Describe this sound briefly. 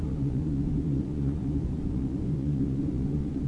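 Steady low background hum.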